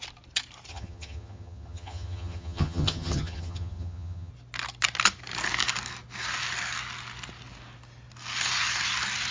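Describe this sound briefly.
Packaging being handled: a few sharp clicks and knocks.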